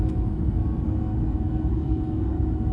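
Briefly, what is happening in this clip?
Cabin noise of a Boeing 737 MAX 8 at a window seat beside its CFM LEAP-1B turbofan in flight: a steady loud rush of engine and airflow with a constant hum and a fainter tone that drifts slightly in pitch.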